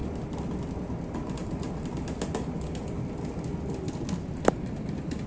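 Water boiling in a glass-lidded stainless wok on a gas stove with new ceramic plates inside: a steady bubbling with many small scattered ticks. One sharper click comes about four and a half seconds in.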